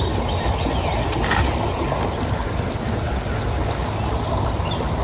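Small stream running over rocks, a steady wash of trickling water, with one brief knock about one and a half seconds in.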